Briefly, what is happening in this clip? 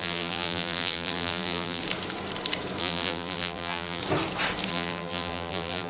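Scattered clicks and crackling of hands and tools at work as epoxy resin is poured and spread over clock blanks, over a faint steady hum.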